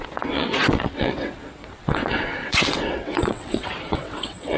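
A hiker's footsteps scuffing and crunching irregularly on bare rock and dry leaf litter, with a couple of sharp breaths, the loudest about two and a half seconds in.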